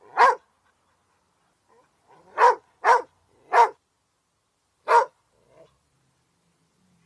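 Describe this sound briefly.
A dog barking over and over: single sharp barks and quick runs of two to four, with short pauses between.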